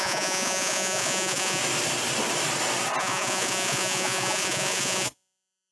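Haas TM-2 CNC tool room mill running: a steady rushing machine noise with a high whine that rises over about a second and a half and then holds steady. It cuts off suddenly about five seconds in.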